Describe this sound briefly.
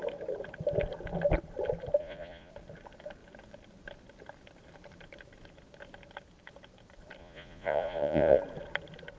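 Muffled water sounds heard through a waterproof action-camera case.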